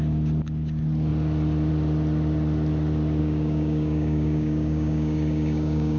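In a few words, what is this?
boat engine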